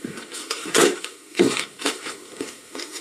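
A few sharp knocks and clacks of a plastic lidded storage container being picked up and handled, the loudest about a second in and another about half a second later.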